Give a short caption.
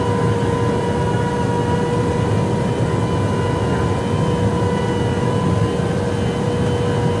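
Jet aircraft in flight during aerial refuelling.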